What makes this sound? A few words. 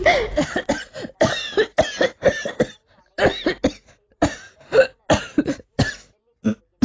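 cough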